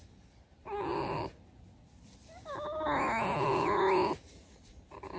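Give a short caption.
Pet fox whining in three wavering calls.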